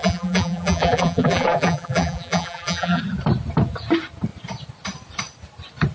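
Irregular clicks and knocks of a metal hand tool worked against a fire extinguisher's valve head, the loudest knock about a second in.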